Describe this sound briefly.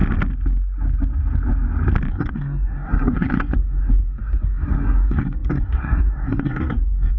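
Wind rumbling on a camera microphone on a rowing shell under way, over rushing water along the hull.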